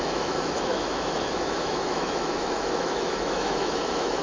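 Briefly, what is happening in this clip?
Airbus A320 cabin noise as the aircraft moves along the ground after landing: a steady rush of jet engines and airflow, heard from inside the cabin, with no rise or fall.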